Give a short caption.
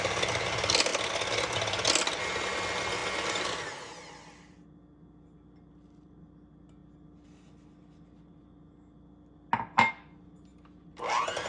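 Electric hand mixer whisking egg whites in a glass bowl.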